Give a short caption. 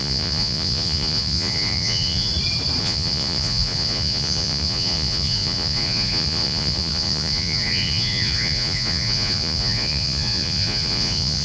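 A steady, high-pitched drone of insects in the forest, with scattered short bird chirps coming and going over a low background rumble.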